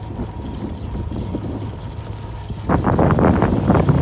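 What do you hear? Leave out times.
Chairlift ride: a steady low hum from the moving lift.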